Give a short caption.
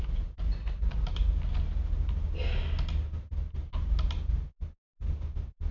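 Scattered clicks of a computer mouse over a steady low hum on the microphone.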